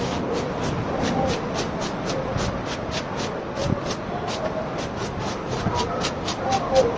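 A walis tingting (coconut-midrib stick broom) sweeping standing floodwater across a wet floor: a steady wet swishing and scraping.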